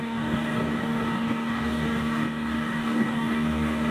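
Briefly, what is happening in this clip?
Motorboat engine running steadily at an unchanging speed, towing a banana boat: a constant hum with a strong low tone and its overtones over a steady rush of noise.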